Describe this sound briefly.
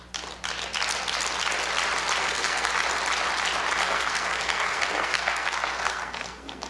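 Congregation applauding.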